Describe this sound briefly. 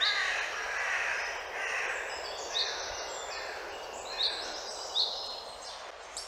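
Woodland birds chirping and singing.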